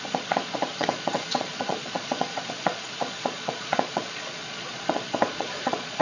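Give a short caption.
A stirring rod tapping and scraping against the inside of a glass beaker in a steady run of light, quick ticks as a cosmetic emulsion is stirred by hand.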